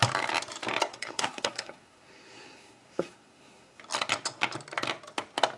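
Small metallic clicks and scrapes of a lock pick and tension wrench being handled in a small pin-tumbler padlock's keyway, in scattered groups with a quiet gap near the middle.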